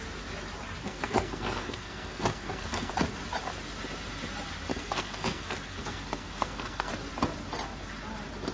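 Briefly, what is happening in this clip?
Chinese cleaver chopping through crusty roast pork belly onto a cutting board: irregular knocks and crunches.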